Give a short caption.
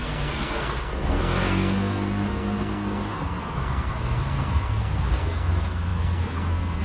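Road traffic: a motor vehicle passes close by.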